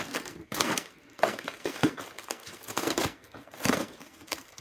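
Scissors cutting into a taped cardboard box: a run of irregular snips and rustling strokes of tape and cardboard being cut and pulled apart.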